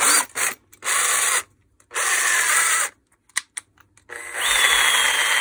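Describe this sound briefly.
Makita DDF453 18 V cordless drill's motor whirring in several short trigger pulls.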